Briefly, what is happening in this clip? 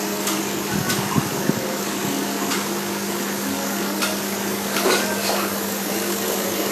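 Steady electric hum of aquarium equipment over a constant hiss.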